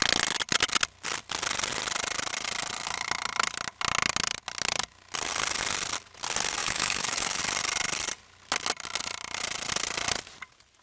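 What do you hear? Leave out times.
A turning tool roughing down a large green-wood log spinning on a wood lathe: loud, rough cutting noise that flickers as the irregular, off-centre blank knocks against the tool.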